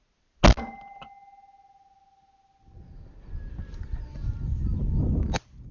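A single very loud shotgun shot that leaves a ringing tone for a couple of seconds, followed by a lighter click about half a second later. From about halfway through, a low rumbling noise builds and stops abruptly with a sharp knock near the end.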